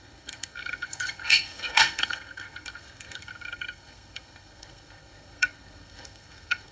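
Metal caulking gun clicking as its trigger is squeezed to run a bead of sealant, with a thin squeak under the clicks and two sharp clicks about one and one and a half seconds in. After that come a few scattered light ticks.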